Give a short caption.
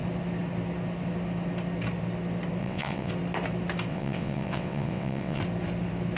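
Scattered clicks and taps of a DVR circuit board and its SATA cable connector being handled against the sheet-metal chassis.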